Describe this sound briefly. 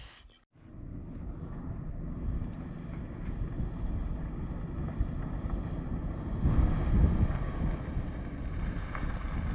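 Wind buffeting the microphone.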